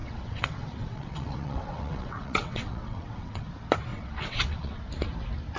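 Pickleball paddles hitting a plastic ball and the ball bouncing on the court during a rally: several sharp pops at uneven intervals, over a steady low rumble.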